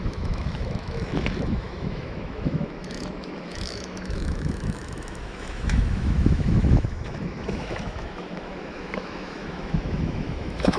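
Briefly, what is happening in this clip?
Wind rumbling on a body-worn camera's microphone, heaviest in a few surges, with scattered handling knocks and clicks as a fish is played on a float rod and spinning reel and lifted in a landing net.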